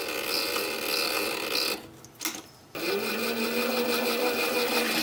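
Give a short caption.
Microlux 7x16 mini lathe motor running with a steady whine while it spins a small aluminium part that is being drilled and tapped for an M3 thread.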